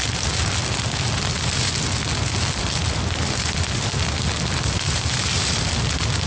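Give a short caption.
Campfire crackling: scattered sharp pops and snaps over a steady low rumble.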